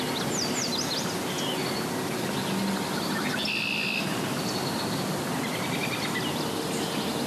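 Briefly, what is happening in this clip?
Several wild birds singing and calling over a steady low background, with scattered chirps and whistles.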